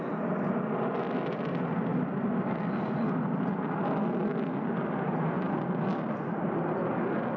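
Sukhoi jet aircraft flying overhead, its engines making a loud, steady, noisy rumble with a faint crackle on top.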